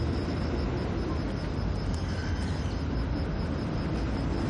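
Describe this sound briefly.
Outdoor ambience: an insect chirping in a steady, rapid pulse, high-pitched, over a low steady rumble.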